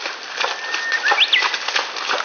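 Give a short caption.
Thoroughbred horse trotting on a sand arena, its hoofbeats thudding in a steady two-beat rhythm.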